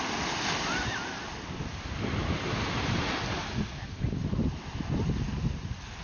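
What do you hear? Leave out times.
Ocean surf breaking and washing up the beach.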